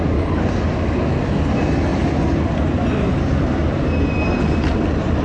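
Steady city street ambience: a low traffic rumble with a faint murmur of voices.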